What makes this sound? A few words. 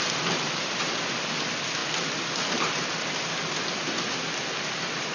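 rain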